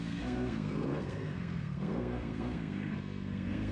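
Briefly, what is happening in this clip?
Dirt bike engine heard from on the bike, revving up and falling back over and over as the throttle opens and closes around a motocross track.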